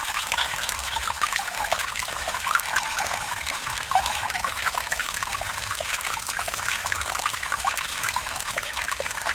Bonya Residence Ghana - Little Stream in Bonya residence Ghana.
Little Stream in Bonya residence Ghana.
Date: 09.04.2022. Time: 8am. Temperature: 32°C.
subtle human and bird activity.
Format: AB.
Recording Gear: Zoom F4, RODE M5 MP.
Field and Monitoring Gear: Beyerdynamic DT 770 PRO and DT 1990 PRO.
Best listening with headphones for spatial immersion.
Eastern Region, Ghana, 9 April 2022